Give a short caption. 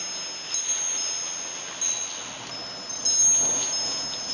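Wind chimes ringing in the storm gusts, many short high notes at several pitches, over the steady hiss of rain.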